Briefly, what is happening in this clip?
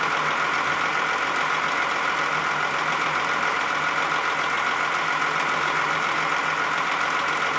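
Steady, unchanging drone of a motor running.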